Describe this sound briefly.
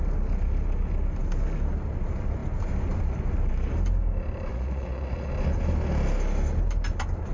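Toyota AE86 running, a steady deep rumble.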